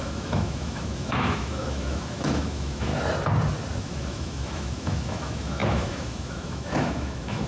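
Thumps of feet and hands hitting a wooden floor during burpees: seven irregular knocks, the loudest about a second in.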